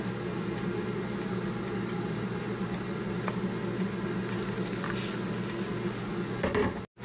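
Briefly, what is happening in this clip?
Steady low mechanical hum of a running motor.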